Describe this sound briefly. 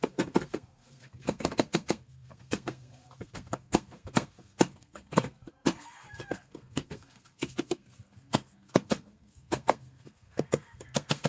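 A run of quick clicks and rattles that grow denser.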